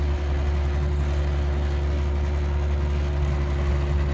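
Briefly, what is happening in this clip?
Small engine of a student-built Shell Eco-marathon car running steadily as the car drives along.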